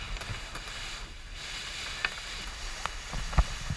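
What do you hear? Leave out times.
Wind and water noise aboard a J/125 racing sailboat under way, with scattered knocks and clicks of rigging and deck gear as the crew work at the mast and foredeck.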